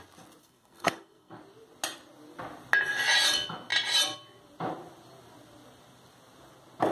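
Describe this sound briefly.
A spatula scrapes across a flat griddle pan and a stainless steel plate clinks against the pan as a cooked omelette is transferred.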